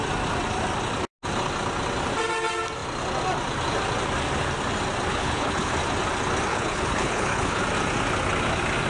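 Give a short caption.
Steady roadside traffic and engine noise.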